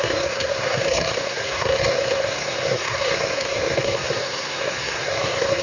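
Electric hand mixer running at a steady speed, its beaters beating butter in a stainless steel bowl, with scattered ticks as the beaters touch the bowl.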